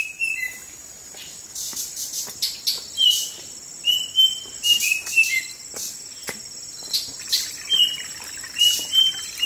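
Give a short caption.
Forest birdsong.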